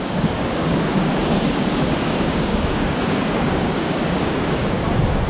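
Steady rushing wind noise buffeting the GoPro's microphone, with a fluttering low rumble.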